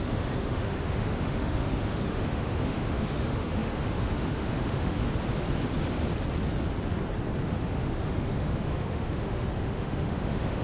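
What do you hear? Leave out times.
Loud, steady rush of churning whitewater pouring out at the foot of a dam spillway.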